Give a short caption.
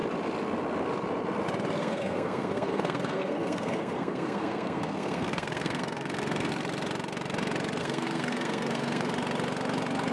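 Go-kart engines running hard around a track, a steady loud drone whose pitch rises and falls with the throttle.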